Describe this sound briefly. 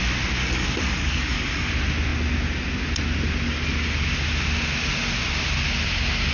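Steady outdoor wind rumble and handling noise.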